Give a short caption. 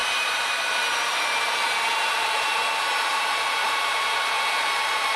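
Electric hand drill mounted in a vertical drill stand, running at medium-low speed with a steady motor whine while a fine bit drills a small pilot hole through a thin metal plate.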